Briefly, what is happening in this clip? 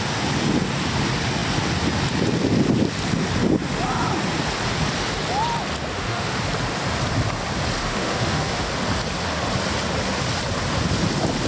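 Sea surf breaking and washing up the sand in a steady, loud wash, with wind rushing over the microphone.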